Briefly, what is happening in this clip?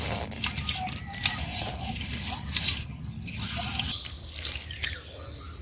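Wet mud squelching and slapping as bare hands pat and smooth it.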